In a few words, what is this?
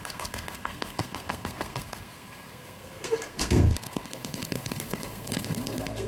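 footsteps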